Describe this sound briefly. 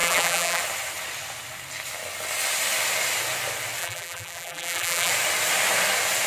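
Tomato dosa batter sizzling on a hot dosa pan as it is ladled on and spread in circles.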